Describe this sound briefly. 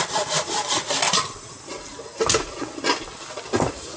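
Meal preparation: scattered knocks and taps of utensils on a board and dishes.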